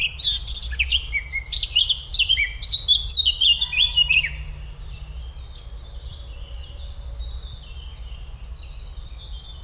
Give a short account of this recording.
at the edge of park Pszczelnik, Eurasian black cap (Mönchsgrasmücke in german) in tree above me, quite unimpressed of my presence, (Sony PCM D50, DPA4060)